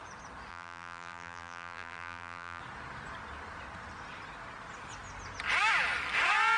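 The twin electric motors and propellers of a Sky Hunter 230 RC flying wing, run on a LiPo battery, are throttled up and back down twice in quick succession about five and a half seconds in. The pitch rises and falls each time, the second burst the louder and longer.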